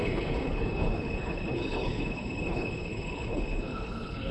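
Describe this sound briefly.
R160A subway train pulling into the station and slowing along the platform: steady rumble of the cars with a high, steady wheel squeal.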